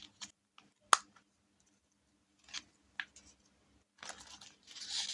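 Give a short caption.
Paper and stationery being handled, with scattered taps, clicks and short rustles.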